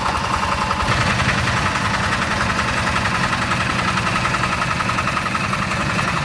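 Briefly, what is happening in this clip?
Yanmar TF85 single-cylinder diesel engine on a two-wheel hand tractor running steadily as the tractor pulls its cage wheels through paddy mud.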